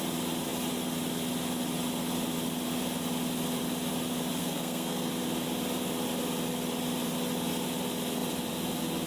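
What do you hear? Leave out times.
Cessna's piston engine and propeller running at a steady, unchanging pitch, heard as a constant drone inside the cabin.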